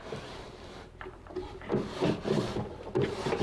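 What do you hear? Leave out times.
A wooden drawer pushed and pulled in its cabinet opening.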